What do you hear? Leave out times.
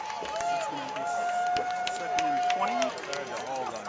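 Football crowd in the stands: sharp claps and shouts mixed together.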